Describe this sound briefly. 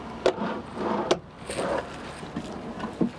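Wooden kitchen cabinet drawers and a cabinet door being pulled open and pushed shut. There are several sharp knocks and clicks, about four in all, with sliding and rustling between them.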